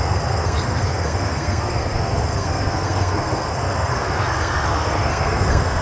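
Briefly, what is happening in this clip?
Distant Boeing 737-800's CFM56 engines at idle thrust while taxiing.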